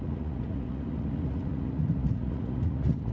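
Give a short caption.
Car engine and tyre noise while driving.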